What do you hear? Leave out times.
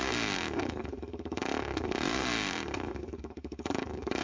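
Straight-piped 2009 Suzuki DR-Z400SM single-cylinder four-stroke engine revved over and over in place, its pitch climbing and falling with each blip of the throttle, with crackling pops between revs from the open exhaust backfiring.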